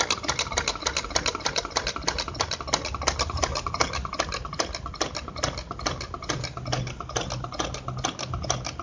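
Homemade soda-can Stirling engine running over a small flame, its wire crank and linkages clicking in a steady rhythm of about six clicks a second. The engine is beginning to weaken.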